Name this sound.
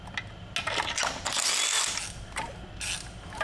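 impact driver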